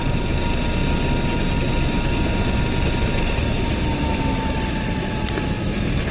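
Helicopter's turbine engine and rotor running on the ground after landing, heard inside the cabin as a steady whine over a low drone; the whine drops slightly in pitch about four seconds in. Two short clicks near the end.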